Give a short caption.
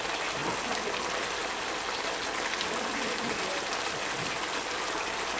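Chicken curry sizzling in a pan: a steady crackling hiss with many small pops.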